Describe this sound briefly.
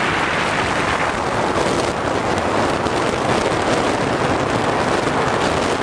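Large RC sport jet's model turbine engine running.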